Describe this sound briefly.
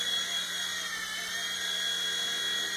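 Hobbyking FP100 (V911) micro RC helicopter hovering: a high, steady whine of its electric motors and spinning rotor.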